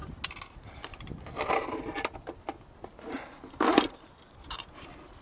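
Scattered light clicks and scrapes of hands handling the light fixture's wires and hardware, with a louder short knock about four seconds in.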